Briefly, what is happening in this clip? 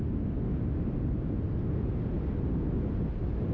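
Loud, steady wind rushing over the microphone, a low rumble of moving air.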